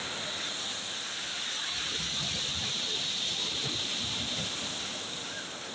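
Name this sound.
sea waves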